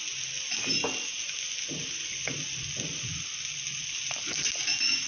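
Oil sizzling steadily under a mixed dal dosa frying on a hot dosa pan, its flipped side cooking in freshly added oil, with a few faint ticks.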